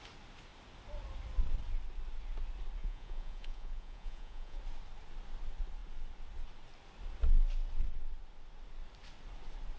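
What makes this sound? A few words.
wind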